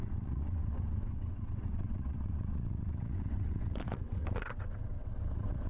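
Benelli TRK 502X motorcycle's parallel-twin engine running steadily at low speed. A few sharp clatters come about four seconds in.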